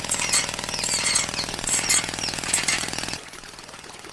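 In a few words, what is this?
water pump engine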